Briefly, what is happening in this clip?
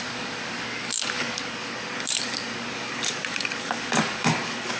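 Hand socket ratchet clicking and metal tools clinking on a car battery terminal clamp as its nut is loosened.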